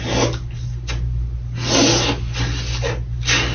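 A cotton towel rubbing over a face in a few soft, faint swishes, the loudest about halfway through, as cleanser and makeup are wiped off.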